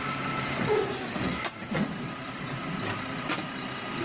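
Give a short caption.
Autocar automated side-loader garbage truck working a cart: the engine runs with a steady hydraulic whine while the arm dumps the cart, and clanks and knocks come as the cart is lowered and set down.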